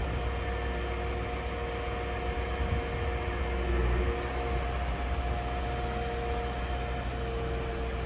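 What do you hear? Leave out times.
Liebherr R936 crawler excavator's diesel engine running with a steady hydraulic whine as the boom and arm are moved.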